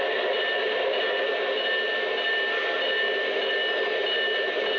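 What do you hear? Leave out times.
O-gauge PRR Alco PA diesel locomotive model's onboard sound system running a steady diesel-engine sound, an even rushing noise with a thin high whine on top.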